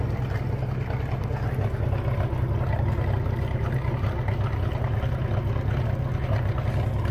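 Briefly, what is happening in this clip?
Newly installed MerCruiser 4.3 L Vortec V6 engine running steadily on a flushing hose, exhausting through the Alpha One sterndrive, with cooling water splashing out onto the concrete.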